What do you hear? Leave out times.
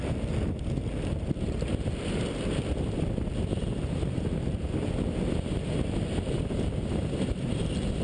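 Wind rumbling and buffeting on the microphone of a camera carried by a skier going downhill through powder snow.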